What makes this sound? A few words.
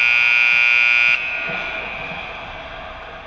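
buzzer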